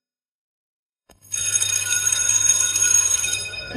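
An electric bell ringing steadily for about two seconds, with a low hum under it, then dying away.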